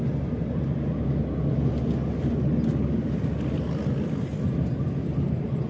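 Inside a Tata Nano driving along a road: a steady low engine hum mixed with road and wind noise.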